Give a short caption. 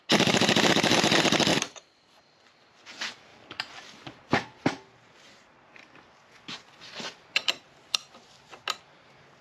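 A power wrench rattles as it runs the nut down the strut shaft: a few short bursts.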